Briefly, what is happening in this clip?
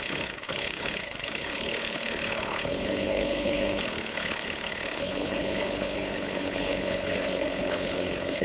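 Air-powered 3D-printed single-cylinder engine running, exhausting through an aluminium drink can fitted as a makeshift exhaust.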